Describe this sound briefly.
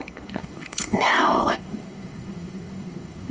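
Close-miked soft whispered speech with breathy, hissy stretches and a few sharp mouth clicks.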